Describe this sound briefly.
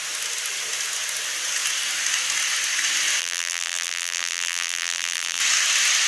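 N-gauge model trains running on the layout's track.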